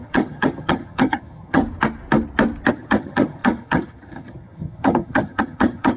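Wood chisel cutting into a mahogany board in quick, short strokes: a steady series of sharp taps, about three or four a second, with a brief pause a little past halfway.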